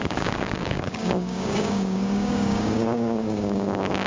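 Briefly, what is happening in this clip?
DJI Phantom 2 quadcopter's motors and propellers running with a steady whine, the pitch wavering up and down as the throttle changes.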